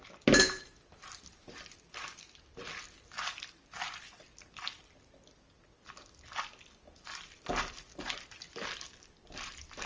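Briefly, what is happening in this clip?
Hands tossing and squeezing spring cabbage leaves in soybean-paste seasoning in a glass bowl.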